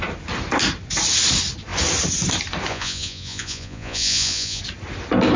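Paper pattern pieces being slid and pushed across a wooden table by hand: several soft paper swishes and rustles, broken by a few light knocks. Near the end comes a short creak and then a sharper knock, the loudest sound in the stretch.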